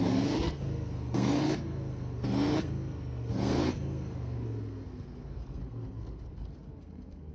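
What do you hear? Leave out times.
Rolls-Royce B81 6.5-litre straight-eight petrol engine of an FV432 Mk1, heard at the exhaust outlet, running on all eight cylinders after a tune-up and tappet reset.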